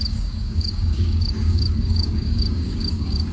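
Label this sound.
cricket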